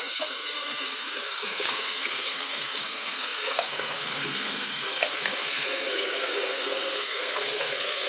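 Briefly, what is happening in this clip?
Tap water running steadily into a basin and splashing over hands and hedgehogs held under the stream.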